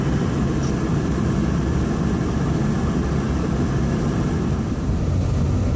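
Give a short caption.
Road and engine noise inside a moving car: a steady low rumble with tyre hiss.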